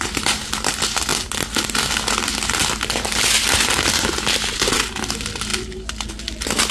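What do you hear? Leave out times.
Strip of small plastic bags of diamond-painting drills crinkling and rustling as they are handled, in irregular crackles with a few brief pauses.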